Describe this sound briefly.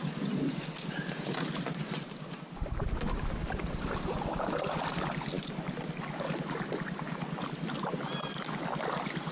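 Scattered sharp clicks and knocks of fishing pliers, lure and tackle being handled in a canoe while a fish is unhooked, over water sloshing against the hull.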